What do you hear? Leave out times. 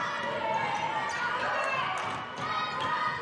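Basketball being dribbled on a hardwood court during a game, with players' and spectators' voices calling out throughout, echoing in a large sports hall.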